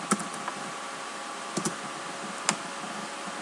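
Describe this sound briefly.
Computer keyboard being typed on: a scattered, irregular handful of keystroke clicks over a steady faint hiss.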